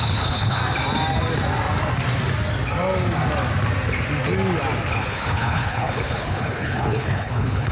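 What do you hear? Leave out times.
Basketball game sounds in a large echoing gym: a ball bouncing on the hardwood floor amid indistinct calls and chatter from players and people on the sideline, over a steady low hum of the hall.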